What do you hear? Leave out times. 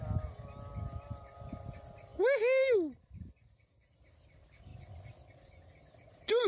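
Mica-film kite hummer (sendaren) on a big flying kite, buzzing in the wind.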